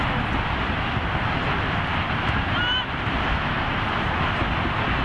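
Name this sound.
shouting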